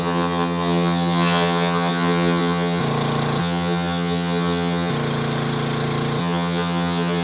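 Boat's generator running steadily, an even engine hum.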